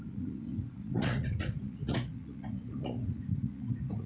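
Scattered light clicks and taps, about half a dozen, irregularly spaced, as objects are picked up and handled on a desk, over a faint low hum.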